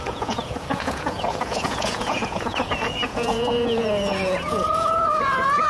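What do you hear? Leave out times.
A flock of backyard hens and a rooster clucking and calling, with many short calls overlapping throughout.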